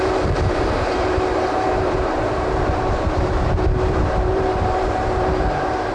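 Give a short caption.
Steady, loud machinery noise with a constant hum over a low rumble, from a running engine or motors held at one speed.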